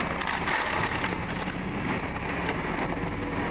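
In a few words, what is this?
paper bag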